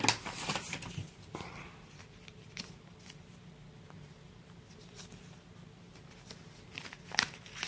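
Small plastic toy parts being handled and fitted together: scattered light clicks and rattles, a cluster about half a second in and more near the end, over a faint steady low hum.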